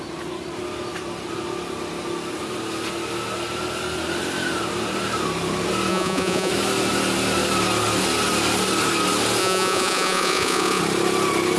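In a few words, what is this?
engine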